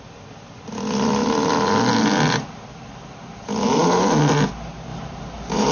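Snoring: rough, noisy breaths repeating about every two seconds, three in all.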